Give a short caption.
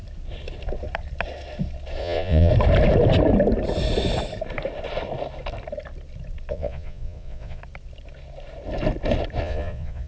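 Scuba diver breathing through a regulator underwater.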